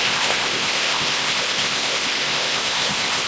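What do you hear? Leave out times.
Waterfall rushing steadily, a constant even hiss of water splashing over rock into a creek pool.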